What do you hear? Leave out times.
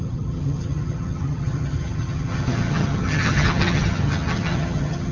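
A motor vehicle passing by.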